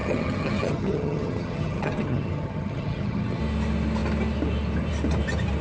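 Hyundai crawler excavator's diesel engine running steadily as the machine turns around, with a few sharp clanks, the loudest about two seconds in.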